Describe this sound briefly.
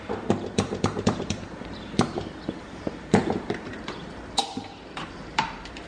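Irregular clicks and pops as mustard is squeezed from a nearly empty plastic squeeze bottle onto marinating chicken fillets, with a metal spoon tapping and scraping on the plate as it spreads the mustard.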